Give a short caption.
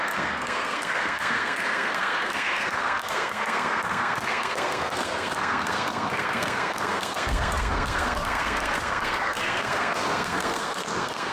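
Audience applauding steadily, a dense patter of hand claps.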